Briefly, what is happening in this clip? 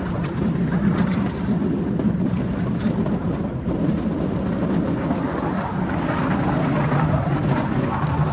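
Cambodian bamboo train (norry) running along the rails, heard from on board: a steady drone from its small engine mixed with the rumble of its wheels on the track.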